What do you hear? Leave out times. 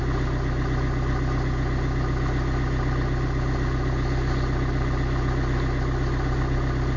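Car engine idling steadily, heard from inside the cabin.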